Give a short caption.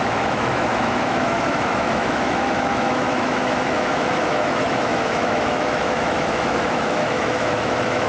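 John Deere 5200 self-propelled forage harvester chopping maize: its engine and chopper run steadily under load, with a tractor and tipper driving alongside.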